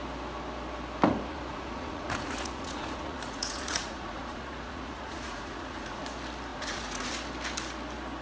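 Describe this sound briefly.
Scattered sharp clicks and short rustling hisses.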